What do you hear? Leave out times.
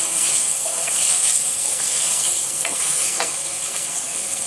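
Thick masala gravy sizzling in a steel kadai over a high gas flame while a wooden spatula stirs fried lauki kofta through it, with a few scrapes of the spatula on the pan.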